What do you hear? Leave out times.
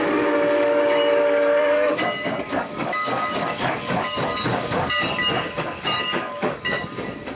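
Steam locomotive CN 89's chime whistle blowing the grade-crossing signal, long, long, short, long, as the train approaches a crossing.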